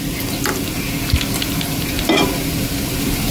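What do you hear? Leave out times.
Spoons and utensils clinking, knocking and scraping against bowls, plates and a pot, many short irregular clicks over a steady low hum.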